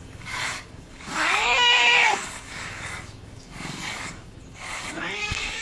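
Domestic cat meowing while being brushed: one long drawn-out meow about one and a half seconds in and a shorter one near the end, between soft rasping strokes of a pin brush through its fur.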